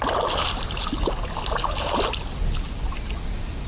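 Light, irregular water splashing: a hooked smallmouth bass thrashing at the surface as it is reeled in close to a small aluminum boat.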